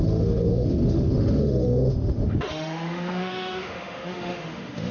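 Motorcycle engine heard onboard, revving up and down as the rider chases the ball. About two and a half seconds in, it cuts off abruptly into a quieter pitched sound that slides down and then holds steady.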